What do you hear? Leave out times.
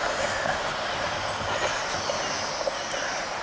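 Steady outdoor ambience: an insect chorus shrilling in several high, steady tones over an even hiss, with the mix changing abruptly a few times.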